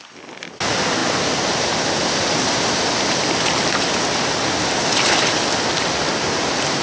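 Steady rushing of flowing river water, starting abruptly about a second in, with a small splash about halfway through as a released black bass drops into the water.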